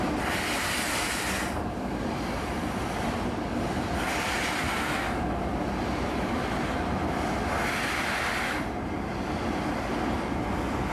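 LNER K4 class three-cylinder 2-6-0 steam locomotive moving slowly with its cylinder drain cocks open: steam hissing in four bursts about three and a half seconds apart over a steady low rumble.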